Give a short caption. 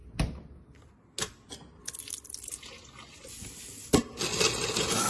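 A few sharp knocks of a knife cutting through sausages onto a cutting board.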